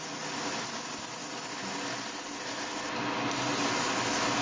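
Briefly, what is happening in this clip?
Airbrush hissing as it sprays paint onto a test spoon.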